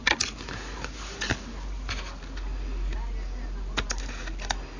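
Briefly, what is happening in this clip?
Scissors snipping paper, trimming the excess off the edge of a card: a few faint, irregularly spaced snips and clicks.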